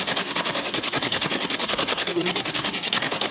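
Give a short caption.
P-SB7 spirit box sweeping through radio frequencies: a loud, rapid, choppy stutter of radio static with broken snatches of broadcast sound. It is left running between questions so that its noise can be heard as replies.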